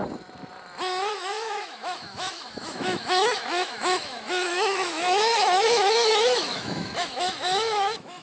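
Small nitro glow engine of a radio-controlled off-road car running at high revs, a high whine rising and falling in pitch as the throttle opens and closes. It drops off briefly near the start and cuts away just before the end.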